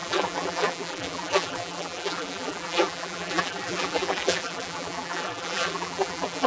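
Two ferrets play-fighting: irregular scuffling with short, quick clucking sounds, the excited dooking that ferrets make in play.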